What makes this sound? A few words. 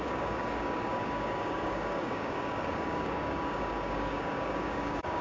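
background noise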